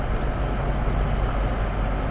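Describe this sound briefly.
A jeep driving on a rough gravel road, heard from inside the cabin: a steady low engine and road rumble, with an occasional brief knock or rattle from the bumpy surface.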